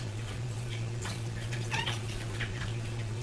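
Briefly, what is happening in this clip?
Black kitten hunting a bug on a wall: faint taps and scratches of its paw against the wall.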